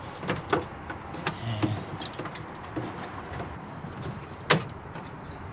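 Scattered small metallic clicks and taps as broken bonnet-catch rivet remains are worked loose from the steel front slam panel of a VW Mk2 Golf, with one louder click late on.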